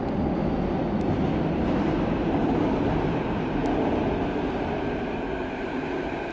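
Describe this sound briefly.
Canada Line SkyTrain coming into an underground station from the tunnel.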